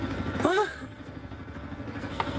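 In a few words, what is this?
motorcycle engine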